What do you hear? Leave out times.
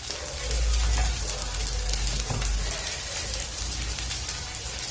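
Small fish, onions and greens sizzling and crackling in an aluminium kadai over a gas flame, with a wooden spatula stirring and knocking against the pan now and then.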